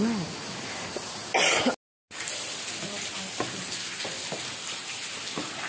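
A person's short voiced sound, then one loud, sharp cough about one and a half seconds in. Right after it the sound cuts out completely for a moment, and faint scattered ticks follow over a low hiss.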